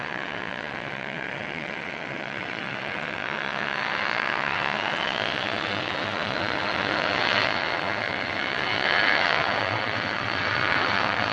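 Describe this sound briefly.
Four Avco Lycoming ALF502 turbofans of a BAe 146-100 spooling up to takeoff power.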